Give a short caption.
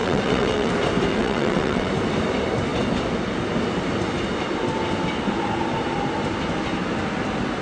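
Korail 311000-series electric multiple unit running past, its motor whine slowly falling in pitch while the rumble grows louder, with repeated clicks of wheels over rail joints.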